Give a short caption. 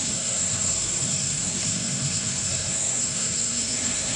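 A 450-size electric RC helicopter, a T-Rex 450 clone, flying: a steady high whine from its motor and drivetrain mixed with rotor noise. The pitch wavers up and down slowly as the helicopter manoeuvres.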